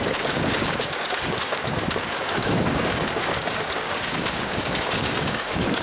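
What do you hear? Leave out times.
Continuous crunching and rattling of a wheeled dog cart rolling over a leaf-strewn gravel trail, with running footsteps through dry leaves and wind buffeting the microphone.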